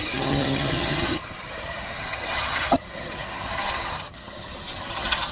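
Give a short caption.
Flat bristle paintbrush swishing in repeated strokes across bare wood, spreading wet stain over the table's wooden frame.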